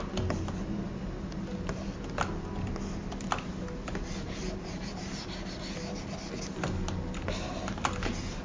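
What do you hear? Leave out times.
Scattered computer keyboard clicks and light scratching, over a steady low hum.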